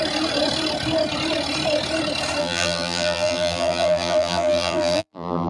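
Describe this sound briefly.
Sonalika DI 60 tractor's diesel engine running steadily under load while it pulls a trencher cutting a trench in the soil, with a constant hum over a rough mechanical clatter.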